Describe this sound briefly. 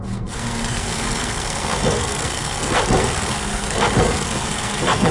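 Underwater noise-pollution soundscape: a steady low rumble.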